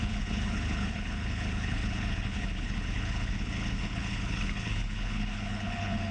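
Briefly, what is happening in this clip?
Motorcycle engine running at road speed, with wind rushing across the microphone.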